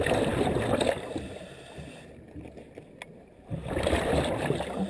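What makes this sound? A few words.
diver breathing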